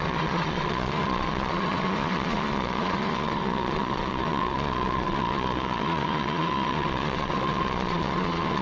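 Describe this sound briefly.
Onboard sound of a Mini ROK kart's Vortex 60cc two-stroke engine at racing speed.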